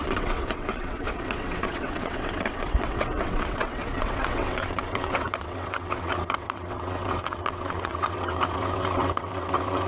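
Small homemade jaw crusher running on its electric motor with a steady low hum, while stones crack and rattle between its ribbed jaws in many irregular sharp clicks.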